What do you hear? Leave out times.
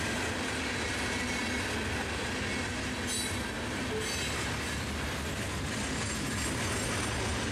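Freight train of coal hopper cars rolling past at close range: a steady loud rumble and rattle of steel wheels clacking over the rail joints, with a few sharp clanks from the cars.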